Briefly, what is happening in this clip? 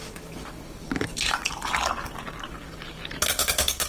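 Kitchen handling sounds: plastic wrappers rustling as pastries are unwrapped, items clattering on the counter, and liquid poured.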